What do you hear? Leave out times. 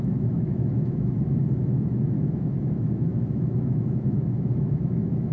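Steady low cabin noise inside an Airbus A330-900neo in flight: engine and airflow noise from its Rolls-Royce Trent 7000 engines, heard from a window seat by the wing. There are a few faint, tiny clicks.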